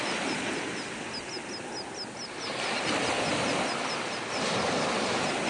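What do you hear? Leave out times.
Surf washing up on a sandy beach, a steady hiss that swells a couple of times.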